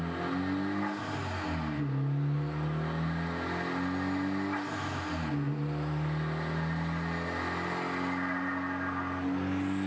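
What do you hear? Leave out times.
Dodge Caliber SRT-4's turbocharged 2.4-litre four-cylinder on a chassis dyno.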